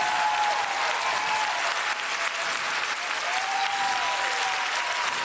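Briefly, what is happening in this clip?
Studio audience applauding, with several drawn-out calls rising and falling above the clapping.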